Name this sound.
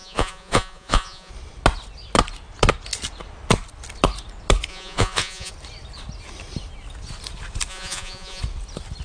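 woodworking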